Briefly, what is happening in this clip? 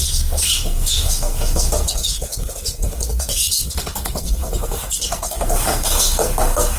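Fingertips dabbing paint onto a sheet of paper on a wall: an uneven patter of many quick, soft taps on the paper.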